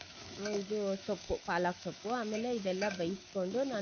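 Sliced onions sizzling in hot oil in a metal pot while a spatula stirs them, the spatula scraping the pot with repeated short, wavering squeaks.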